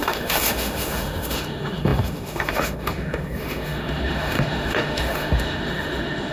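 An iPad and a new folio case being handled on a table: a few soft clicks and taps, with light rustling of foam wrapping, as the tablet is fitted into the case and its cover moved.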